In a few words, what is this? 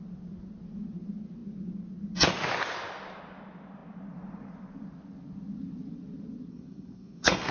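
pistol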